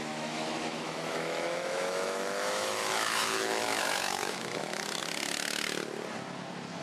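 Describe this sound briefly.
Several classic racing motorcycles passing one after another through a corner, engines revving as they accelerate.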